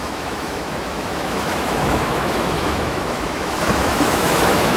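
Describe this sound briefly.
Soft ocean waves washing onto a beach.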